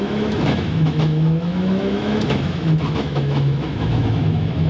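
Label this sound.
car engine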